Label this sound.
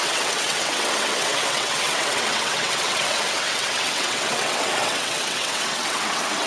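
running water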